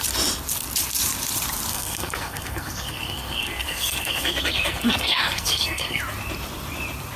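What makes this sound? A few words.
voice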